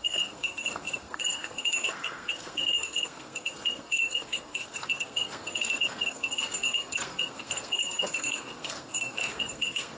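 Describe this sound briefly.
A small hiker's bear bell jingling with each stride of someone walking a forest trail, over footsteps on dry leaves and twigs.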